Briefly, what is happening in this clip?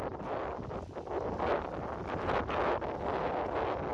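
Wind buffeting the microphone, a loud continuous rumbling rush that swells and dips irregularly.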